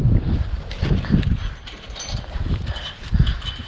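Chain-link farm gate being handled and unchained, with its chain and metal frame rattling amid irregular knocks and footsteps.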